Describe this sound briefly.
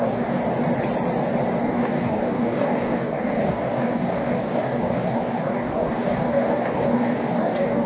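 Steady low hum and room noise, unchanging throughout, with a few faint scattered clicks.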